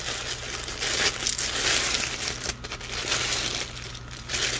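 Clear plastic bag crinkling and rustling in the hands as a toy action figure is worked out of it, a faint, irregular crackle.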